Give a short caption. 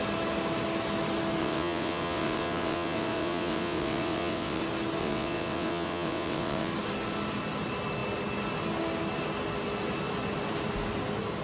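Grizzly G1033X 20-inch spiral-head planer and its dust collector running steadily, with a steady hum and whine, while a thick walnut board feeds through the cutterhead.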